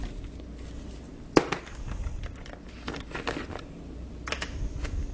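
Zip-top plastic bag crinkling as it is handled while spice rub is shaken in from a jar, with a few sharp clicks and taps, the loudest about one and a half seconds in.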